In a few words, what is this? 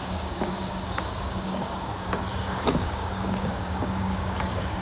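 footsteps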